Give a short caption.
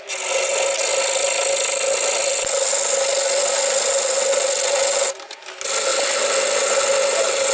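Hand file rasping across the bare metal body of an antique cast grater held in a vise, metal scraping on metal.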